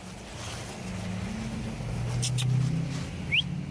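A motor vehicle's engine droning low and steady, slowly getting louder, with a couple of faint clicks and a short rising chirp near the end.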